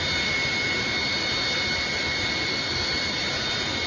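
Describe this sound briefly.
Jet airliner's engines running on the ground: a loud, steady rushing roar with several high whining tones over it.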